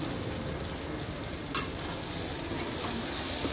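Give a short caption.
Chicken pieces sizzling as they fry in a wok, stirred with a metal spatula that scrapes through the meat.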